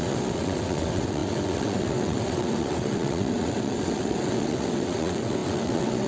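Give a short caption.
Steady industrial din of a steel mill bay, a dense rumble with a continuous mechanical hum, and rail cars rolling on the track.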